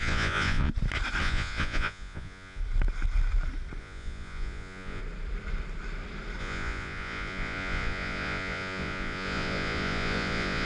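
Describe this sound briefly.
Wind rumbling on the microphone of a camera carried by a skier moving downhill, with the hiss of skis on packed snow.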